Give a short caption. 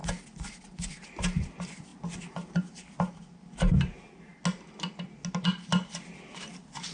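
Hand screwdriver tightening the steel screws of a magneto stator coil on a two-stroke engine case: a long run of small metallic clicks and scrapes as the blade turns in the screw heads.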